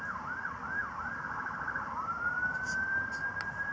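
Emergency-vehicle siren: a quick, repeating yelp that speeds up into a rapid warble, then about two seconds in changes to a long wail that rises and holds.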